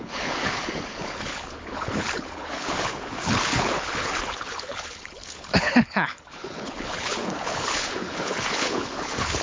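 Wading through a shallow, stony creek: water sloshing and splashing around the legs in uneven swells, with a short, louder burst about five and a half seconds in.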